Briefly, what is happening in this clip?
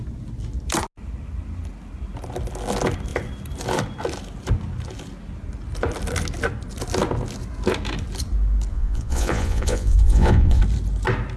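Sticky slime poked, pressed and kneaded by hand, giving a string of sharp clicks and pops.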